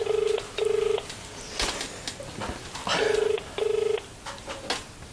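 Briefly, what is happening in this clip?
Telephone ringback tone heard on the caller's end of the line, in the double-ring pattern.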